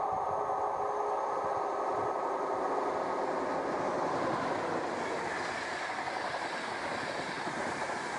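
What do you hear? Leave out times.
InterCity 225 express trains (Class 91 electric locomotive with Mk4 coaches) running past at speed.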